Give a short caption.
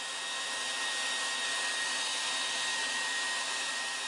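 Small hand-held hair dryer blowing hot air, with a steady whine over the rush of air.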